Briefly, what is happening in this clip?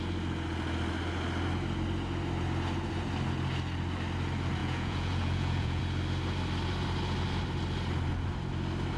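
Engine of a 3-ton tandem-drum road roller running steadily as the roller drives.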